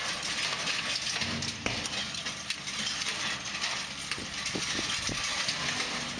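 JCB tractor's engine running steadily as it pulls a Kongskilde Stonebear stone picker over stony ground, with a steady high hiss and scattered clicks over the engine.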